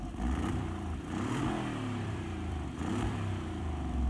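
Mercedes G500 4x4²'s 4.0-litre twin-turbo V8 revving through an Agency Power valvetronic exhaust with its valves closed, the revs rising and falling twice. The closed-valve note is thin, likened to a Yamaha TT-R125 dirt bike.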